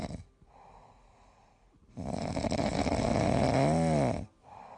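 Domestic cat snoring in its sleep. A loud snore ends about half a second in, followed by quieter breathing. A second, longer snore starts about two seconds in, with a whistling tone that rises and falls near its end.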